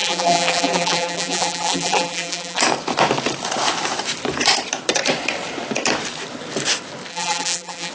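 Band-type piston ring compressor being tightened by hand around an oiled piston: scattered sharp metal clicks and light clatter from the band and its ratchet, over soft handling noise.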